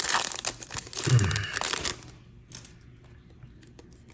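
Foil trading-card pack wrapper crinkling as it is torn and peeled off the cards for about two seconds, then only faint clicks of the cards being handled.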